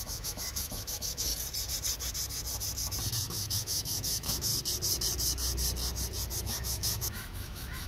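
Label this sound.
spray can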